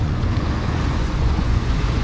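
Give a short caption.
Steady low outdoor background rumble with a few faint short clicks.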